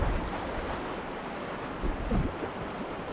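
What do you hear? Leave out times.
River rapids rushing and splashing around a whitewater kayak running them, with splashes of paddle strokes. Wind buffets the microphone in low thumps.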